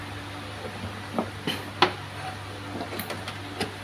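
A few faint, short clicks and taps of hands handling an opened laser printer, the sharpest about two seconds in, over a low steady hum.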